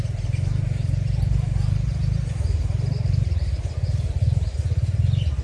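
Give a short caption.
Outdoor pond ambience: a steady low rumble.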